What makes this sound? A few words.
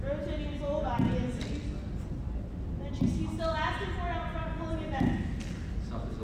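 lacrosse ball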